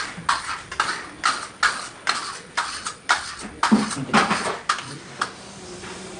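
Steel trowel scraped across freshly applied Venetian stucco on a wall in a quick series of short strokes, about two a second, stopping about five and a half seconds in.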